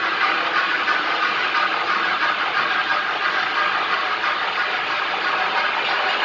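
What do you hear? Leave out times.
Model railway train running on the layout's track: a long train of flat wagons hauled by a camouflaged BR 42 steam locomotive model, giving a steady rolling rattle of many small wheels on the rails together with the hum of the locomotive's motor.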